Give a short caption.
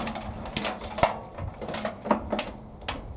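Tangled strings of old Christmas lights being pushed into a microwave by a gloved hand: the plastic-coated wires rustle, and the small bulbs and plugs click and rattle against each other and the cavity in irregular bursts.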